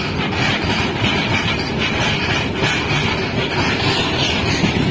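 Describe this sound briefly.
Indian Railways freight train of open-top steel box wagons rolling past close by: a loud, steady rumble of wheels on rail with a hissing wheel-and-rail noise above it.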